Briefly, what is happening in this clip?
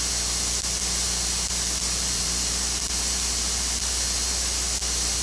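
No sound from the game itself, only recording noise: a steady low electrical hum and high hiss.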